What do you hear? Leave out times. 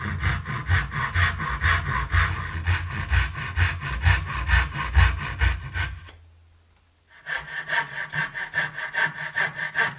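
Hand sawing of hardwood dovetails.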